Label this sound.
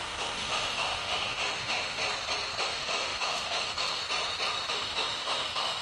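model train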